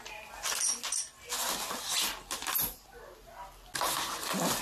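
Plastic bag and foam packaging crinkling and rustling as the unboxed parts are handled, with a few sharp clicks and a louder rustle about four seconds in.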